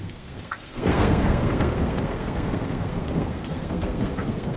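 Rainstorm: steady rain with scattered drops ticking, and a deep thunder rumble that swells in about a second in and rolls on.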